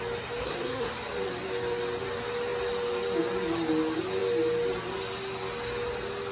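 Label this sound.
vacuum cleaner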